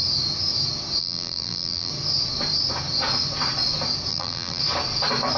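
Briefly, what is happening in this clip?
Crickets chirping in a steady, pulsing high trill.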